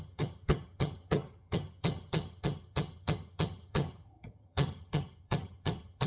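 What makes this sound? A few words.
hammer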